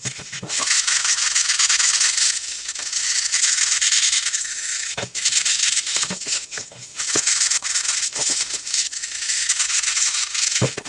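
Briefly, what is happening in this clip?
Toothbrush bristles scrubbing a rusty steel wrench in a wet, foamy solution, in runs of quick back-and-forth strokes with short pauses between them. A few light knocks stand out here and there.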